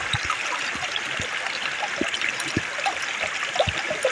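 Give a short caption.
Shallow stream water running steadily over rock.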